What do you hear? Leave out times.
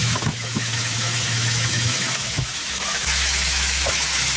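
Pastry rolls (briouat) frying in shallow hot oil in a frying pan: a steady, dense sizzle with crackling.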